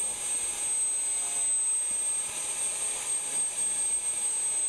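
JetCat model jet turbine in an RC jet running steadily while warming up: a steady rush of noise with a thin, high, steady whine.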